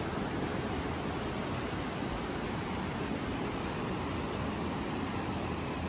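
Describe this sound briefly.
Fast white water of the Snoqualmie River rushing over rapids in a steady, even hiss that never changes.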